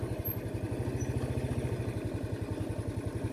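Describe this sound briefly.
Yamaha motor scooter engine running as it is ridden, revving up and easing off several times.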